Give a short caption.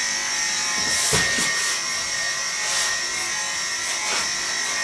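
Electric dog grooming clippers running steadily with a high whine as they shave a bichon frise's coat, with scattered light clicks.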